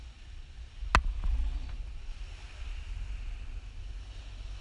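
Sport-fishing boat under way: a steady low rumble of wind on the microphone over engine and wake noise, with a faint hiss of churning water. One sharp click sounds about a second in.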